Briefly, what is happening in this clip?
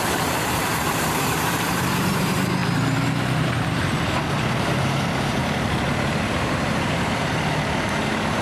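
Fire trucks' engines running and pulling away, with heavy engine and road noise.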